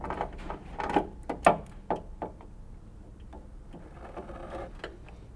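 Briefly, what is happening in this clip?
Ratchet with a 10 mm socket clicking rapidly as it backs out a trunk-latch bolt.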